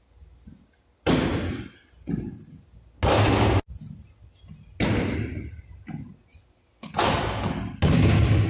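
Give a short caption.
Basketball thudding on the hardwood floor during shooting practice, about eight heavy hits with smaller bounces between, each echoing around a large gym.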